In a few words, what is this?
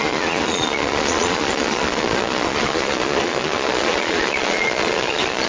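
ambience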